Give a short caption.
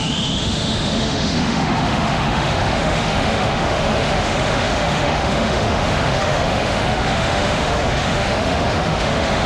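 Jet engines of F/A-18-family fighters running loud and steady.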